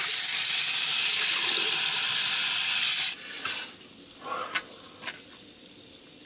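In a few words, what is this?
faucet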